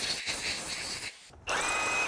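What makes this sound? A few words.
spray can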